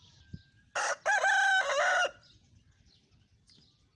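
White Aseel rooster crowing once: a brief opening note, then a longer held call that drops in pitch at its close, about a second and a half in all. Faint chirping of small birds goes on behind it.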